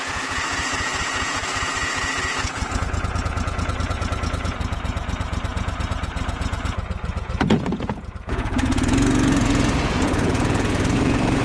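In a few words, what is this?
snow machine engine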